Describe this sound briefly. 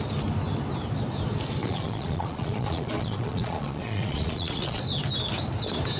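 Small birds chirping.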